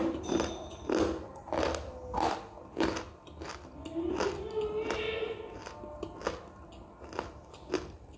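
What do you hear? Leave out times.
Crunching bites and chewing of a dry, chalky mineral lump, close to the microphone.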